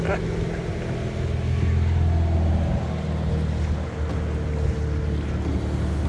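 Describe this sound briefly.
A motorboat engine running as the boat passes close at speed.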